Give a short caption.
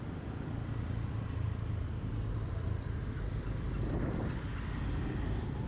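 Steady road traffic noise of cars and motorbikes moving past, with a continuous deep rumble underneath.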